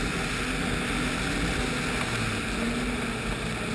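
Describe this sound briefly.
Ski-Doo 1200 4-TEC snowmobile's three-cylinder four-stroke engine running steadily at cruising speed, under a constant rush of wind and snow noise.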